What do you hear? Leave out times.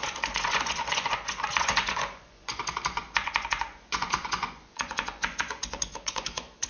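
Typing test on an E-Dra EK3104 full-size mechanical keyboard fitted with thick PBT DSA-profile keycaps: a fast, dense run of key clacks with a few brief pauses. The sound is fairly deep and not shrill, and the stabilized long keys such as Shift and Enter rattle little.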